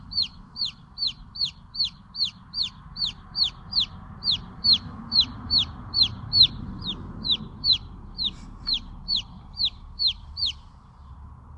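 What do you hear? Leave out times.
Baby chicks peeping.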